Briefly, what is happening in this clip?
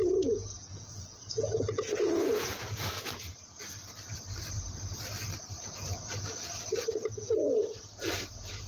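Pigeon cooing.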